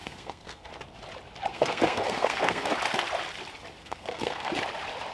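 A dog splashing through a shallow creek, its feet sloshing in the water. The splashing is loudest about one and a half to two and a half seconds in, eases off, then comes again near the end.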